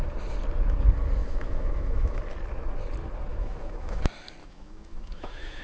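Wind buffeting the microphone of a handlebar camera on a moving electric bike, with a steady low rumble. About four seconds in there is a single sharp click, and the rumble drops away to a quieter stretch.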